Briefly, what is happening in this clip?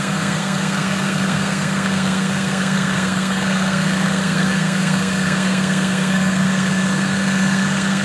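John Deere tractor engine running steadily under load while pulling a laser land-levelling scraper through dry soil.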